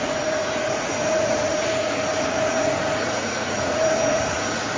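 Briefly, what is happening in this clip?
Vacuum cleaner running steadily, a constant whine over a rushing hiss as its floor nozzle is pushed back and forth over a rug.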